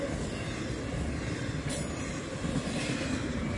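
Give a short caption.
Double-stack intermodal freight train rolling past close by: a steady rumble of wheels on rail, with wheels squealing at times.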